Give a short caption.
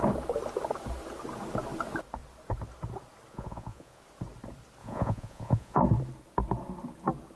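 Underwater sound through a camera's waterproof housing as a spearfisher handles a speared fish and speargun.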